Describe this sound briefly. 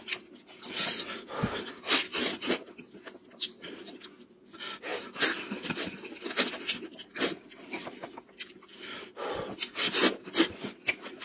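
Close-up eating sounds: meat torn by hand from a cooked sheep's head and chewed with the mouth open, giving irregular wet smacks and clicks.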